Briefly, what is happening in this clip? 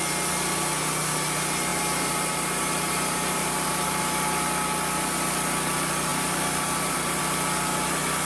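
Portable band sawmill's engine running at a steady high speed while the band blade cuts along an oak log.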